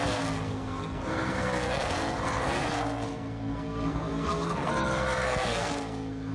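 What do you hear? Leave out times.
NASCAR stock car V8 engines passing at speed, several one after another, the loudness swelling as each goes by. The engine note sweeps down and back up repeatedly with braking, downshifts and throttle as the cars work through the corner.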